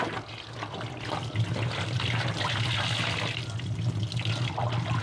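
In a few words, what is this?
water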